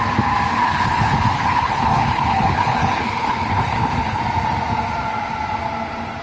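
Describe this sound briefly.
N700-series Shinkansen passing at speed.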